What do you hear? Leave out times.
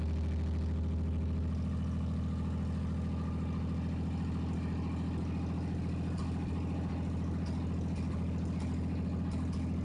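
A 1989 Chevrolet S10's 262 cubic-inch (4.3-litre) V6 engine idling steadily just after being started.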